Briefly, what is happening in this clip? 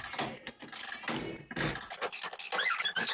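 Rapid, uneven ratcheting clicks as a clock's spring is wound by hand with a 3D-printed ratchet wrench and key.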